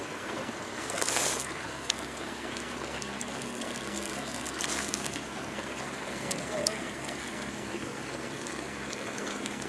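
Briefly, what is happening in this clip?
Steady water noise as river water laps and runs around a small boat.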